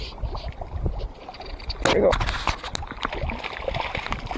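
Hooked brook trout splashing at the lake surface close to the rocky shore, over wind and lapping water. Two sharp clicks about one and a half and two and a half seconds in are the loudest sounds.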